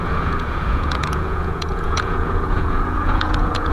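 Steady low rumble of a fishing boat's engine mixed with wind and rough sea, with scattered sharp ticks.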